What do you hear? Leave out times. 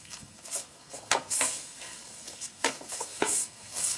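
Charolais calf sucking milk from a plastic feeding bottle: irregular wet slurps and squelches, after a short spell of rustling straw.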